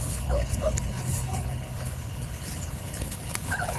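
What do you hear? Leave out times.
Puppies whimpering faintly as they greet their mother.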